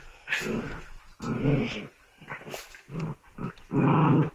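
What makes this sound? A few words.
dog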